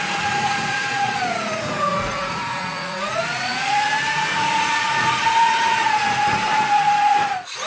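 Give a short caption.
3D-printed RC hovercraft's electric motor and 3-inch propeller whining, its pitch rising and falling as the throttle is changed.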